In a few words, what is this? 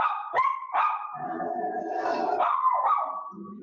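dog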